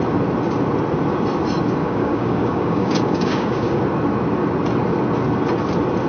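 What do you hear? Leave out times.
Steady airliner cabin noise at cruise altitude: an even, unbroken rumble, with a few faint clicks here and there.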